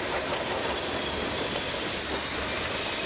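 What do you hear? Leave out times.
Freight cars of a long mixed train, autoracks and tank cars, rolling past at close range. There is a continuous loud clatter and rumble of steel wheels on the rails, with a few brief dips in the noise.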